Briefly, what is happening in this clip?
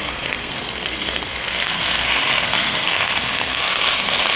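Chunks of hot-link sausage sizzling as they fry in hot oil in a pan.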